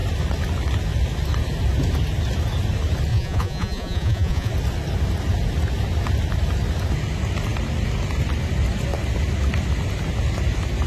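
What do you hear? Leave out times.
Steady outdoor noise.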